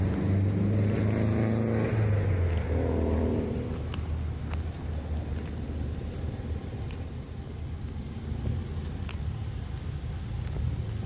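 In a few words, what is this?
car engine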